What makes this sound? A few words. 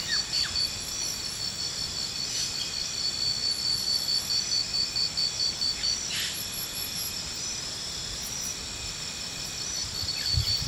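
insects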